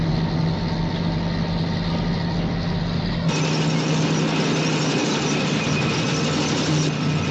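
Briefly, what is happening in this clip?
Film soundtrack of a column of tanks and military vehicles driving on dirt roads: steady engine and track noise with a low drone.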